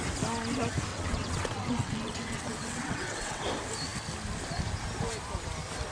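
A horse's hoofbeats going at a gallop across the cross-country course, with faint chatter from spectators behind them.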